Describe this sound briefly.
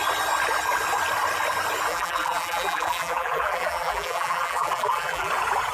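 Creek water flowing and trickling steadily.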